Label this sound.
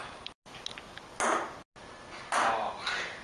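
knock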